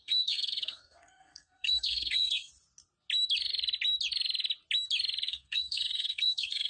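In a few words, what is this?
prenjak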